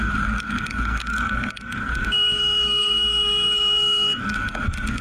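A vehicle horn sounds one steady blast, held for about two seconds from about two seconds in: a protest honk at a driver. Under it is the steady rumble of wind and road noise on a riding motorcycle.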